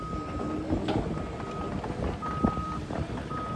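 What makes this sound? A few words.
reversing alarm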